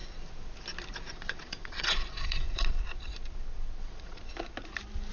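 Scattered clicks and rustles of hands working the wires and plastic connectors inside a sawmill's electrical control panel. The loudest click comes about two and a half seconds in.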